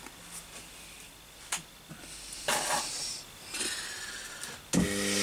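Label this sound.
electric motor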